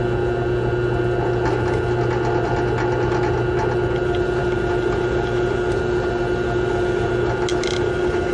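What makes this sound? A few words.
drill press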